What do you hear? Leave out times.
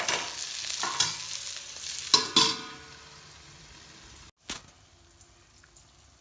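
Cauliflower and potato stir-frying in oil in a kadai.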